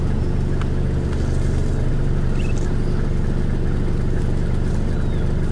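Vehicle engine idling steadily, a low even hum.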